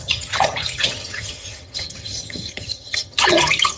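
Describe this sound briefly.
Water sloshing and dripping in a plastic tub as hands wash a baby monkey with leaves. The water sounds are soft.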